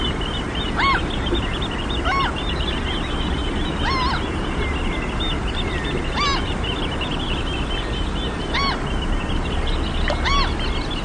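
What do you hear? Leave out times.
Birds calling.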